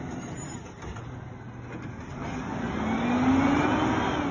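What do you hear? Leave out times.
Side-loading garbage truck's diesel engine revving up and down in repeated cycles, with a whining tone that climbs, holds and drops each time, as the truck's hydraulics work the lift and packer.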